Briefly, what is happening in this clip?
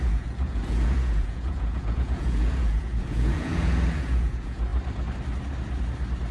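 Freshly rebuilt Honda D16A8 1.6-litre four-cylinder engine in a CRX idling steadily, heard from inside the cabin, with several short rev blips.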